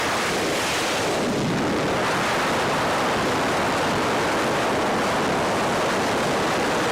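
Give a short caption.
Loud, steady rush of wind buffeting the camera microphone, mixed with the tyre and road noise of a car at highway speed.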